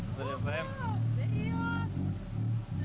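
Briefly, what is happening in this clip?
Tuk-tuk engine running with a steady low drone as the auto-rickshaw drives along the street.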